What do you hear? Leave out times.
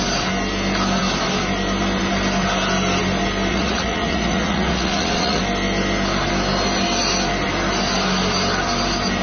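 Bench grinder running with a wire wheel, a cast aluminium skull held against the wheel to clean and polish it: a steady motor hum under a rough brushing noise.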